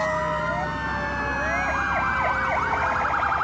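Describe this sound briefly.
Sirens of several fire trucks sounding at once, slow wails and fast yelps overlapping in rising and falling pitch.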